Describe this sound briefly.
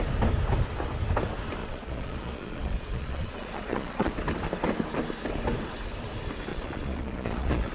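Fezzari La Sal Peak 2.0 full-suspension mountain bike descending a dirt trail at speed: tyres rolling over dirt and gravel and the bike rattling and clicking over bumps, over a steady low rumble of wind on the microphone.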